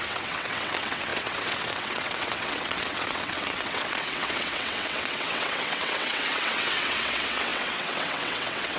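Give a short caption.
Heavy rain falling on a wet city street, a dense steady hiss.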